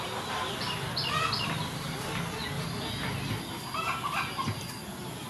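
Chickens clucking in short, irregular calls over steady outdoor background noise, with a single knock near the end.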